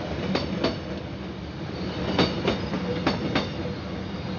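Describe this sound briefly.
Passenger coaches of a train rolling past at close range: a steady rumble with clickety-clack of the wheels over the rail joints and the crossing.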